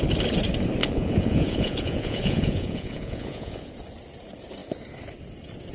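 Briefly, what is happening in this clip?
Downhill mountain bike descending a dusty, rocky trail, heard from a helmet-mounted action camera.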